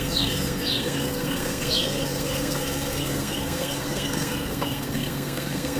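Tabletop wet grinder running with a steady low hum, its stones turning in the steel drum as soaked urad dal is ground into vada batter. Over it comes a high chirping at about two a second, first falling chirps, then shorter pips, stopping about five seconds in.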